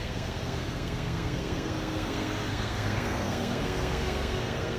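Motor vehicle engine and road traffic noise, a steady low rumble that swells slightly partway through.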